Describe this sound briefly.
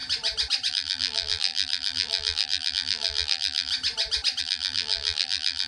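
Oriental dollarbird's harsh, rapid chattering call, a fast unbroken run of rasping notes.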